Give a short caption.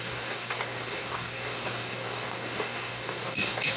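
Metal fork scraping and tapping on a ceramic dinner plate while pulling apart roasted Cornish hen, faint small clicks throughout.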